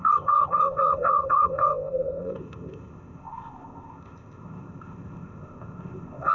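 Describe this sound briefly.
Zebra doves (perkutut) cooing.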